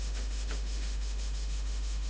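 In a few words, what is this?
steel wool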